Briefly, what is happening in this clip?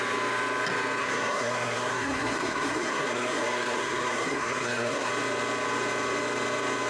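Milling machine spindle starting up and running steadily with a whine of several tones, while an 11/64-inch HSS stub twist drill cuts a pilot hole in tool steel.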